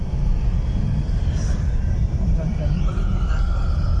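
Steady low rumble of a moving vehicle's engine and road noise heard from inside the cabin, with faint voices in the background.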